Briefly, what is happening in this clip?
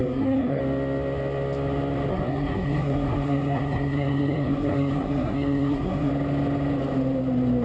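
Renault Clio 3 R3 rally car's 2.0-litre four-cylinder engine, heard from inside the cabin at full stage pace.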